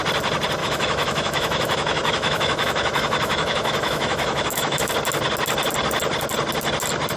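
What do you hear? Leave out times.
Die filer running, its file reciprocating as it cuts steel: a steady mechanical clatter.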